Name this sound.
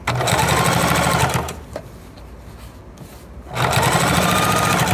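sewing machine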